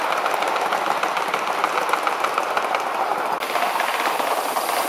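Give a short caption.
Large-scale model trains rolling along metal track, their wheels clattering steadily over the rail joints.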